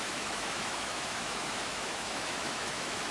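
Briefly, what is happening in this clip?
Steady rush of a swollen, fast-flowing river running at flood stage after heavy rain.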